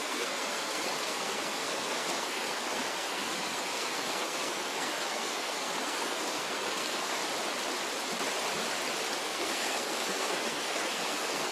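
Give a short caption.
Mountain river rushing steadily, a fast, strong current.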